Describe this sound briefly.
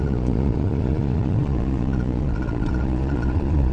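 Hino Liesse II minibus (SDG-XZB50M) running.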